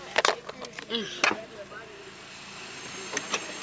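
A few sharp clicks and knocks from a plastic food container being handled, its snap-on lid pressed down, in the first second and a half, then a low steady car-cabin hum.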